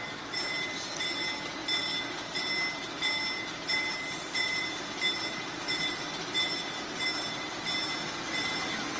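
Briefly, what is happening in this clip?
Grade-crossing warning bell ringing in a steady repeating ding, over the low running of a diesel locomotive slowly pulling a passenger train toward the crossing, its sound growing gradually louder.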